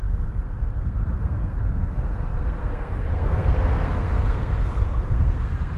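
A car passes close by: its tyre and engine noise swells to a peak about three and a half seconds in, then fades. Underneath is a steady low wind rumble from the moving bicycle.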